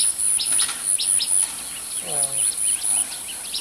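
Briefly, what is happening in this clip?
Small birds chirping rapidly in short, quick notes over a high-pitched buzz that pulses on and off.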